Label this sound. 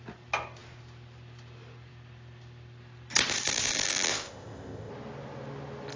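MIG welder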